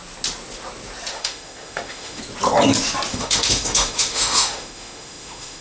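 Two dogs play-fighting: a few sharp clicks and scuffles, then a short burst of dog vocalising in play about three seconds in, with a flurry of scuffling and clicks as they tussle on the futon.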